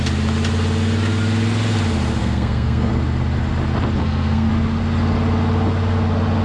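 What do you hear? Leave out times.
1995 Chevy Tahoe driving on the road: steady engine and exhaust drone with tyre noise.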